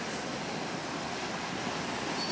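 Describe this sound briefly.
Dense, steady rush of splashing water as a large school of dolphins stampedes through the surface close to the boat.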